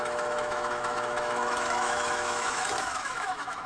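KitchenAid stand mixer running, its wire whisk beating eggs in the steel bowl: a steady motor whine that fades in the last second.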